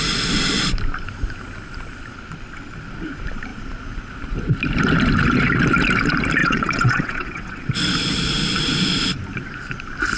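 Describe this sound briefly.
Scuba diver breathing through a regulator.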